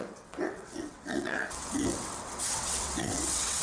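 Piglets grunting: a string of short grunts, several in quick succession in the first two seconds and another a little after three seconds.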